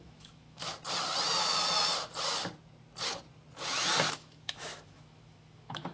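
Power drill driving small brass screws into a hinge, run in short trigger bursts with one longer run of about a second; the motor whine rises briefly in one burst near the middle.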